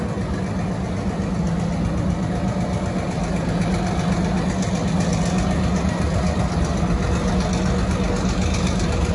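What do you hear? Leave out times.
Y class diesel-electric shunting locomotive Y163 running loud close by.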